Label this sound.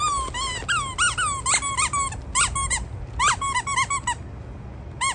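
squeaky toy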